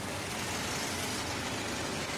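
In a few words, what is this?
traffic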